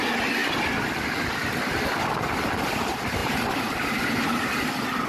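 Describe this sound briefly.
Freight train of flat wagons loaded with tank containers rolling past at speed, the wheels rumbling and clattering over the rails with a few knocks.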